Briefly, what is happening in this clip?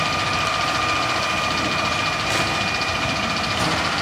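Rear-loading garbage truck running at the curb, with a steady high-pitched whine throughout and three short clanks as a cart is emptied into its hopper.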